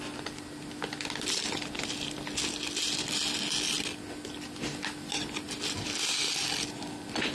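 Small plastic iron-on beads shifting and clicking against each other and the plastic jar as fingers dig through them, heard as faint scattered clicks and short rustles.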